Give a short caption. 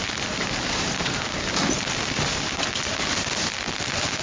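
Light rain falling.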